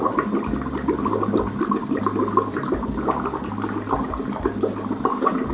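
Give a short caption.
Breath blown steadily through a plastic straw into a glass of water, bubbling continuously.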